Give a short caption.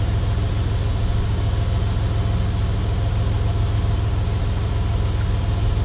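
1992 Toyota 4Runner engine idling steadily while its air conditioning is being charged with R134a refrigerant.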